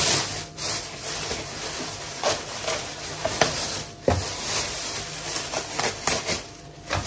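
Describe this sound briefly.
Thin plastic produce bags rustling and crinkling in irregular bursts as lettuce leaves are pulled out by hand and dropped into a plastic bowl.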